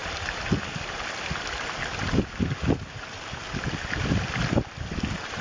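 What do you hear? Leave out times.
A small stream of water pouring over a bank into a shallow pool, rushing steadily with irregular low splashing.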